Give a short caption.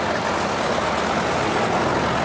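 Motor vehicle engine running, under a steady rushing noise.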